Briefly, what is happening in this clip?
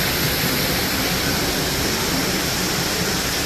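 Waterfall in a steady, dense rush of falling and splashing water.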